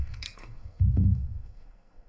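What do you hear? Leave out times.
Handling noise from a fishing reel's metal side plate being worked by hand: small clicks and low knocks in irregular clusters, as its screws and chrome ring are taken off.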